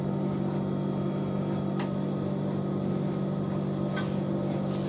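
Steady low hum of room tone, with a couple of faint clicks about two seconds and four seconds in.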